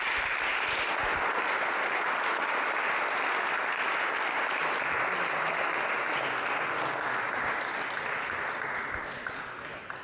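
Audience applauding, a dense even clapping that holds steady and then dies away near the end.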